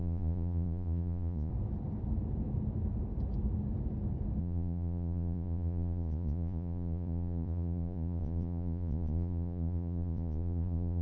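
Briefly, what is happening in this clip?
Car driving at highway speed: steady low road and engine rumble with a constant drone, unchanging throughout.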